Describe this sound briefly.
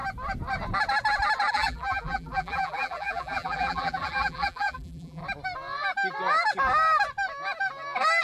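Goose honking.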